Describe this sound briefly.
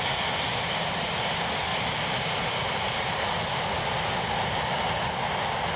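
English Electric Lightning F6's twin Rolls-Royce Avon turbojets running at taxi power: a loud, steady jet noise with a high whine.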